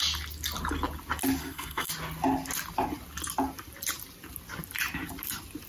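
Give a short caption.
Close-miked chewing of a mouthful of spicy instant noodles: wet mouth clicks and smacks, a dozen or so sharp ones at uneven intervals, fairly faint.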